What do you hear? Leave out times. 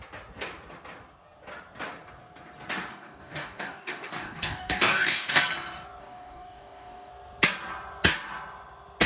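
Hammer blows on a cut-out steel sphere fire pit, knocking the cut pieces free: sharp metallic strikes, with the steel shell ringing on in a steady tone between blows. A quick run of about six blows comes first.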